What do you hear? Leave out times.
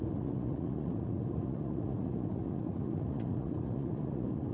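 Steady in-flight cabin noise inside a Boeing 767-400: the engines and airflow over the fuselage make a constant deep rumble, low in pitch, with no change.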